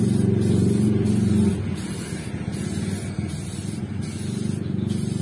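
Aerosol spray-paint can hissing in short bursts as red paint is sprayed onto a bus's steel mud guard. A low droning hum is loud at the start and drops away about two seconds in.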